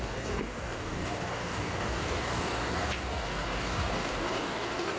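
Dune buggy engine idling steadily.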